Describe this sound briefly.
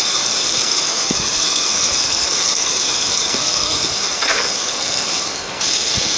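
Small birds calling and trilling outdoors.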